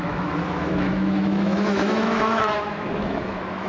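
McLaren supercars with twin-turbo V8 engines driving past at low speed. One revs up about one and a half seconds in, its engine note rising for about a second before dropping back.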